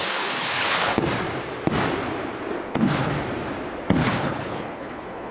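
Classic and Funke firework rockets bursting overhead: a rushing hiss, then four sharp bangs over about three seconds, each with a rumbling tail.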